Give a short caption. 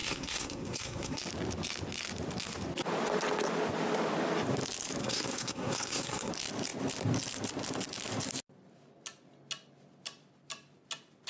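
Hands poking, squeezing and pressing slime. Soft wet clicks come first.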